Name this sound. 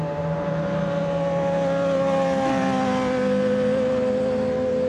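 motorcycle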